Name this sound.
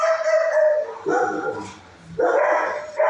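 dog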